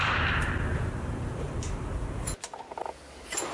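The tail of a shot from a J. P. Sauer single-shot break-action rifle in 11 mm Mauser, dying away over about two and a half seconds: a fire-forming shot of .45-90 cases reformed to 11 mm Mauser. After a sudden drop come a few light metallic clicks as the break-action is opened.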